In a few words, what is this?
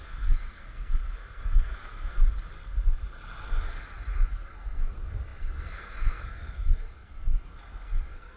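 footsteps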